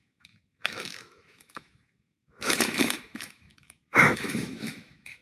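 A clear plastic coin purse with coins inside being squeezed and handled, crinkling and crunching in several short bursts with pauses between.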